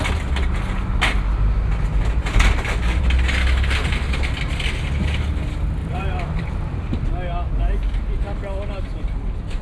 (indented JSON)
{
  "title": "maybachufer, markt, eingang",
  "date": "2008-09-09 19:50:00",
  "description": "09.09.2008 19:50\nWochenmarkt, Ein-/Ausgang Ost, Aufräumarbeiten, Ordner regelt Verkehr.\nmarket entry east, cleanup, man regulates traffic",
  "latitude": "52.49",
  "longitude": "13.42",
  "altitude": "42",
  "timezone": "Europe/Berlin"
}